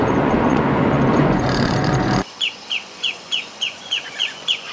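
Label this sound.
waterbird flock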